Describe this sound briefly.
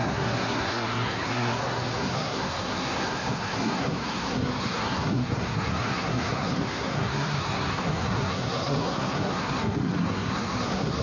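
Road traffic passing steadily on a wet, slushy city road, a continuous tyre and engine noise.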